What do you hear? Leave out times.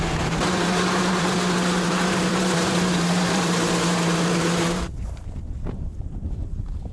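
Snowmobile engine running steadily at speed, heard from aboard with wind on the microphone.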